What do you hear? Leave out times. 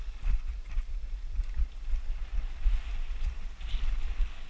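Wind buffeting the camera microphone as a mountain bike rides fast down a dirt singletrack. Knobby tyres hiss over the dirt and leaf litter, and the bike gives a few short knocks and rattles over bumps.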